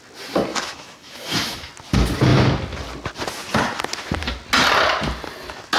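Knocks and thuds from handling inside a bathroom vanity cabinet, several separate strikes with a short burst of rustling about three-quarters of the way through.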